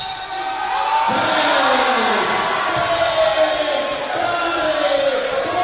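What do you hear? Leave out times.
Basketball game in a large gym: a ball bouncing on the hardwood court amid players and spectators shouting.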